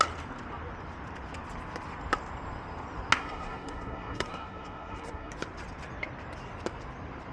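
Pickleball paddles hitting a plastic ball during a rally: sharp pops roughly a second apart, a few loud and several fainter.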